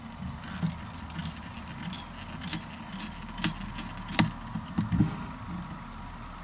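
Hands handling a fly in a fly-tying vise: faint rustling and scattered small clicks and ticks, a few sharper ones in the middle, over a faint steady hum.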